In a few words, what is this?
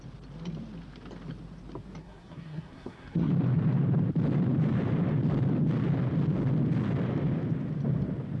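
cannon fire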